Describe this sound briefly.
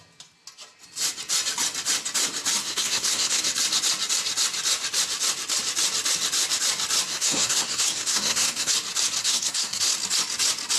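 Ash gourd being grated on a stainless-steel box grater into a steel plate. A few knocks and a short pause come first.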